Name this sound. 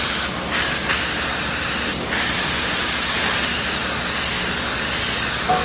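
airbrush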